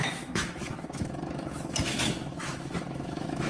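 Irregular clinks and knocks from the Coleman 100cc dirt bike being handled and moved over a concrete floor, over a steady low hum.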